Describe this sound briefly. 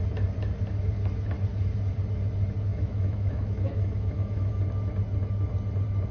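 Electric potter's wheel running steadily at speed, its motor giving a low hum, while wet clay is squeezed and coned up under the hands on the spinning wheel head.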